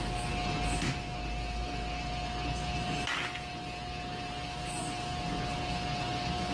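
Steady low rumble with a constant hum. Two short sharp clicks come about a second in and a little over three seconds in.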